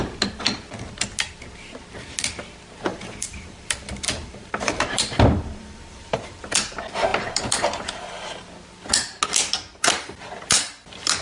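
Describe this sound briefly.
Unboxing handling noise: a cardboard box lid and flaps opened, a plastic bag rustled and pulled off an airsoft rifle, and knocks and clicks as the rifle is lifted out of its moulded pulp tray.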